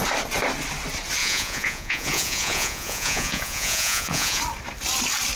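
Footsteps scuffing over gritty ground, with irregular scrapes and a sharp click about three and a half seconds in.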